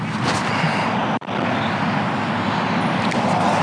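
Steady outdoor background noise of distant road traffic and wind, with a brief break about one and a half seconds in and a short faint click near the end.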